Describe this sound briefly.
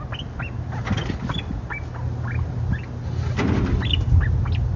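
Pheasants in an aviary giving scattered short clucks and chirps, with now and then a flurry of wing flapping. The birds in the pen are golden, Lady Amherst's and silver pheasants.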